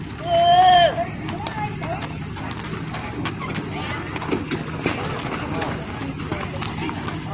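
Horse hooves clip-clopping faintly on gravel as a horse walks past, under background voices. About half a second in, a short, high, wavering call rises above the rest.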